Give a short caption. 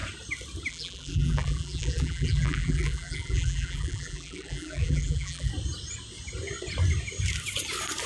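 Small birds chirping in the background over a low wind rumble, with two short loud bursts of noise.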